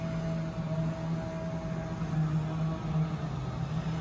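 A steady low machine hum, with a fainter higher tone that comes and goes.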